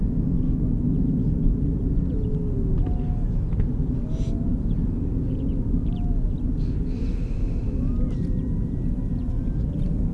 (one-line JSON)
{"title": "Unnamed Road, Louth, UK - grey seals soundscape ...", "date": "2019-12-03 10:14:00", "description": "grey seals soundscape ... generally females and pups ... parabolic ... bird calls ... skylark ... crow ... redshank ... pied wagtail ... linnet ... starling ... pink-footed geese ... all sorts of background noise ...", "latitude": "53.48", "longitude": "0.15", "altitude": "1", "timezone": "Europe/London"}